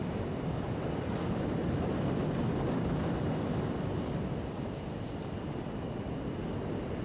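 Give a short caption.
Crickets trilling steadily over the wash of ocean surf.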